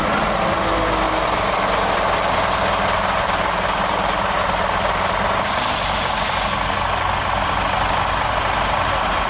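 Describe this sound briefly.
Heavy diesel engines of a Claas Torion wheel loader and a Scania truck running steadily.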